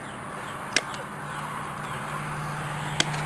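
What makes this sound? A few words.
pruning shears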